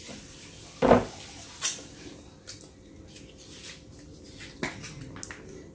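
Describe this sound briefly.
Sharp knocks and clicks of tableware and food being handled at a table.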